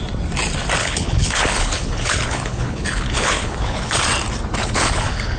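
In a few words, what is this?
footsteps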